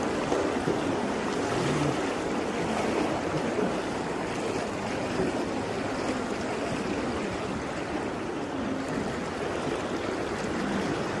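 Floodwater flowing fast down a street, a steady noise of running water like a stream.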